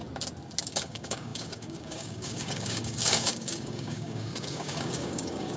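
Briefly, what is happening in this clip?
Wire bird cage panels and parts being handled and fitted together, giving scattered clicks and clacks of metal wire.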